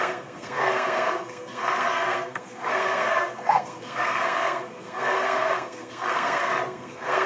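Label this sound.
machine tool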